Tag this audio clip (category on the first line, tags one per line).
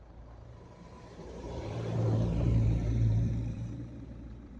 Sound effects > Vehicles
automobile
car
vehicle